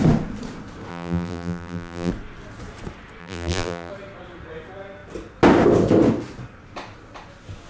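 Cardboard case and sealed card boxes being handled and set down on a table: a few knocks, the loudest a heavy thump about five and a half seconds in.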